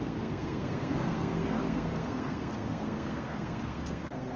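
Steady low engine hum and traffic noise, with faint voices in the background; the sound changes abruptly near the end.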